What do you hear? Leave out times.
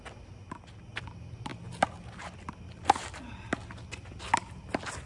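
One-wall handball rally: a dozen or so sharp slaps at irregular intervals as gloved hands strike the small rubber ball and it smacks off the concrete wall and court, with sneaker footsteps and scuffs between hits.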